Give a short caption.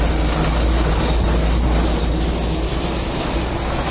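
Steady, loud vehicle noise with a deep low rumble from heavy traffic and engines.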